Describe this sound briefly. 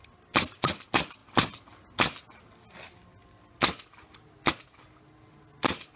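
Pneumatic roofing nailer firing nails through asphalt ridge cap shingles: about nine sharp cracks at uneven intervals.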